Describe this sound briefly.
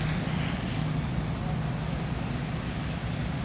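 Steady low outdoor rumble and hiss.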